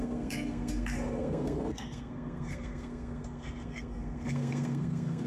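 Knife and fork cutting through a huarache on a plate, the cutlery scraping and clicking against the plate, with the sharpest clicks in the first couple of seconds. A steady low hum runs underneath.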